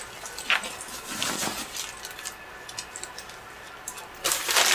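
Brown paper bag rustling and crinkling as it is handled and reached into. A few short rustles early on, then a louder crinkling burst near the end.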